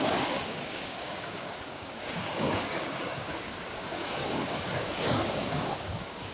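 Small sea waves breaking and washing up the beach: four washes, about one every two and a half seconds.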